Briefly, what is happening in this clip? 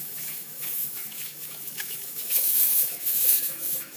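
Dry grass and plant stems rustling and crackling irregularly as they are handled and pulled, with birds calling in the background.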